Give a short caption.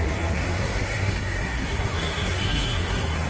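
Jalebi frying in a wide iron wok of hot oil: a steady sizzling hiss over a continuous low rumble, with two faint brief high tones.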